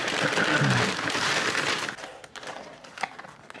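Paper bag rustling and crinkling loudly as a hand rummages inside it, easing after about two seconds into softer crackles and light paper clicks.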